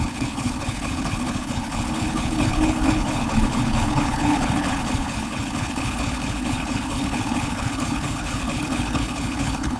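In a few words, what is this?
starter motor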